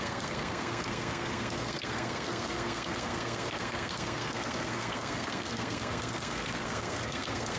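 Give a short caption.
Water from an artificial rock-face waterfall fountain splashing and trickling into its pool: a steady wash of falling water with scattered sharper drips and splashes.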